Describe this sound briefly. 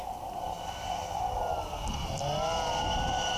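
Snowmobile engine approaching and growing steadily louder, its pitch rising and falling as the throttle is worked.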